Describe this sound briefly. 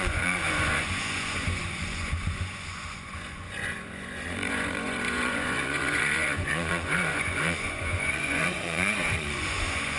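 Motocross bike's engine revving up and falling back over and over as the rider accelerates, shifts and rolls off the throttle. Wind rushes over the helmet-mounted camera.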